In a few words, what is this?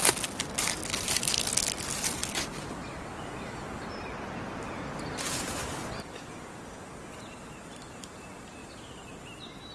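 frying pan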